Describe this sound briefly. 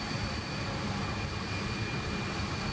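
Rolls-Royce Derwent 8 centrifugal-flow turbojet running, a loud roar with a high compressor whine.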